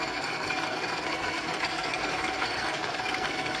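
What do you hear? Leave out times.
Metal lathe running while a cutting tool turns a metal carburetor adaptor.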